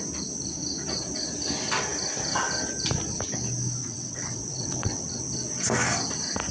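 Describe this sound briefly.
Crickets and other insects trilling steadily, one chirping in quick regular pulses.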